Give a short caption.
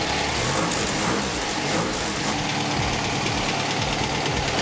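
Rebuilt Volkswagen 1600 single-port air-cooled flat-four engine running on a test bench.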